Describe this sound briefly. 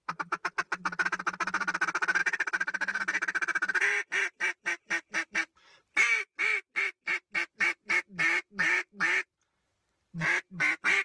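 Handmade Drake Storm duck call with an Echo insert and shaved reeds, blown in runs of mallard hen quacks.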